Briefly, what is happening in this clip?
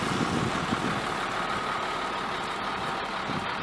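Chevrolet Silverado pickup's 5.3-litre V8 idling steadily.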